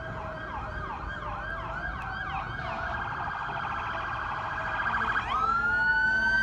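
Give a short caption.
Fire apparatus sirens: a fast warbling yelp.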